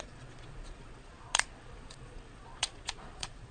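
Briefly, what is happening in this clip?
Hard plastic parts of a Transformers Conehead jet figure clicking and snapping as its joints are worked during transformation: a handful of sharp, irregular clicks.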